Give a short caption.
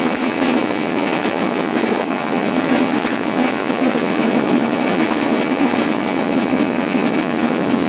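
Mil Mi-2 helicopter hovering low overhead: loud, steady rotor noise with a high whine from its twin turboshaft engines.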